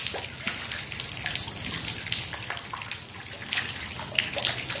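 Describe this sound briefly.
Shallow river water splashing and dripping as a person wades through it.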